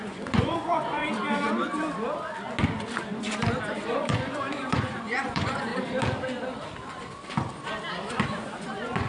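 A basketball bouncing on a paved outdoor court: one bounce about half a second in, then a steady dribble of roughly one and a half bounces a second from about two and a half seconds in, with a few more bounces near the end. Players' voices and shouts carry on around it.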